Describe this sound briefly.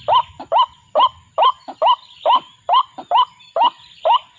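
White-breasted waterhen calling.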